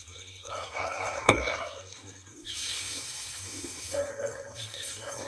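A rooster crowing, one call of about two seconds starting about half a second in. One sharp knock lands in the middle of it.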